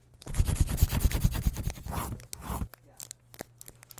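Rapid, scratchy rustling of paper for about two and a half seconds, then a few scattered light ticks.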